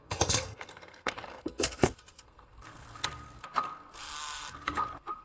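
Mechanic's hand tools working on a triathlon time-trial bike's crankset and rear hub: a string of metal clicks, taps and ratcheting, with a short rasp about halfway through. This is the work of changing the chainrings.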